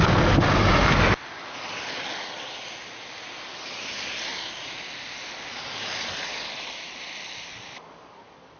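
Loud rumble and rush of a car driving over a rough snowy dirt road, heard from inside the car, with one sharp knock about half a second in; it cuts off abruptly under one and a half seconds in. Then a much softer rush of wind swells and fades, stopping about a second before the end.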